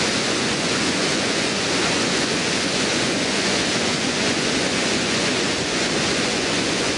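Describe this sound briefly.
White water pouring over a stone weir and rushing on down the river: a steady, unbroken rush of falling water.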